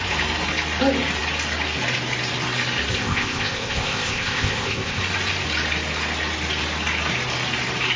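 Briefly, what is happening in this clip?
Water running from a tap into a bathtub, a steady, even rush.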